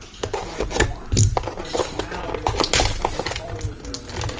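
Cardboard hanger box of Optic football cards being slit with a knife and torn open by hand, with crinkling, crackling and tearing noises. The two sharpest cracks come about one and a half and three seconds in.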